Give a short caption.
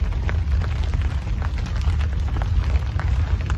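Steady rain falling on a tarp overhead, with the crackle of a small wood fire in a folding steel stove. Three short, louder sounds stand out.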